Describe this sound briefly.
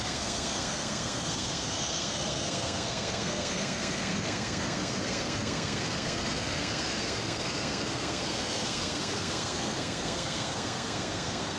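Rough surf breaking and washing in over shore rocks, with wind on the microphone.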